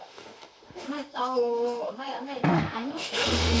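A person's voice talking, then a loud rustling burst of noise in the last second or so.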